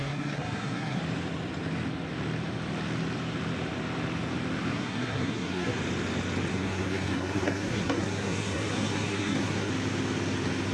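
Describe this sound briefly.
Deutz 130 06 farm tractor's diesel engine pulling a weight-transfer sled under heavy load, a steady deep drone that grows louder as the pull goes on.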